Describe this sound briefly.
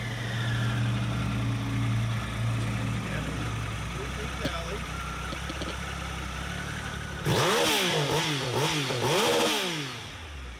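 2018 Triumph Tiger 1200 XCa's three-cylinder engine, breathing through an Arrow exhaust, being revved in repeated sharp throttle blips that rise and fall.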